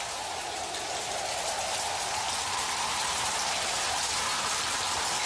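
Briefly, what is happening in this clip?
Steady rainfall, growing gradually louder, with individual drops heard as many small ticks.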